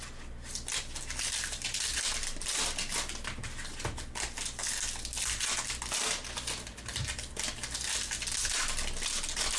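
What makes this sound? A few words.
card pack wrapper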